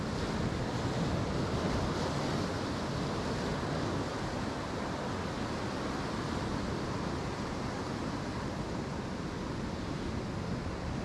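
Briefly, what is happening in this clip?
Ocean surf breaking and washing over a rocky reef shore, with wind rumbling on the microphone.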